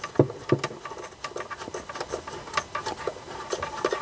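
Irregular small clicks and taps of antenna cable connectors being fitted and screwed onto an LTE/WLAN router box as hands handle it.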